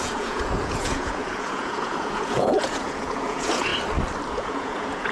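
Steady rush of flowing stream water, broken by a few splashes as a lift net on its pole goes back into the water, the loudest about two and a half seconds in.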